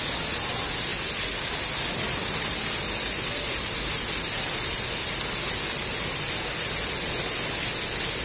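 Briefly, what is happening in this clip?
Fountain jets splashing back into a shallow pool: a steady, even hiss of falling water.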